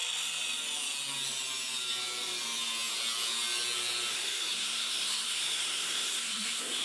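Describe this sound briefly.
Ryobi angle grinder with a cut-off disc cutting through sheet steel, a steady motor whine under a bright grinding hiss.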